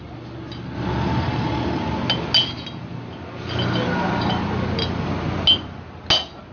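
Hammer striking a steel drift set in a brake drum hub, about six sharp metallic clinks with a short ring, coming quicker near the end: driving out the rear wheel bearing, which is pitted and being replaced. A rushing noise swells up twice in the middle.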